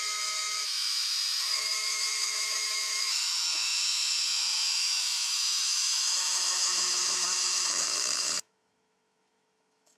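Handheld rotary tool running at high speed, its bit grinding paint off the inside of a metal electric-motor rotor: a steady high-pitched whine that cuts off suddenly near the end.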